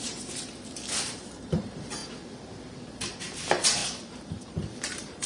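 Kitchen knife cutting into a red onion on a cutting board: a series of short, irregular knocks and clicks of the blade and the onion against the board.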